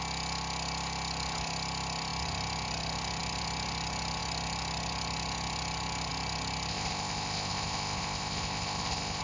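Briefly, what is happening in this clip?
Kubota BX23S compact tractor's three-cylinder diesel engine running steadily, carrying a load of split firewood on its pallet forks.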